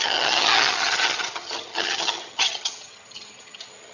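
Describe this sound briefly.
Ice cubes rattling and clinking into a glass.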